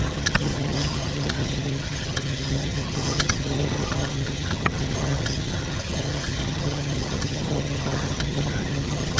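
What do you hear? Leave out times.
Wind buffeting the microphone of a bike-mounted camera on a mountain bike descending at speed on asphalt, with the tyres rumbling on the road.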